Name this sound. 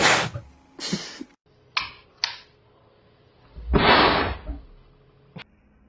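aerosol spray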